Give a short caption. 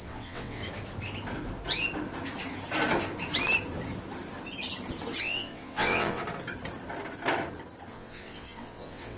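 Male mosaic canary singing.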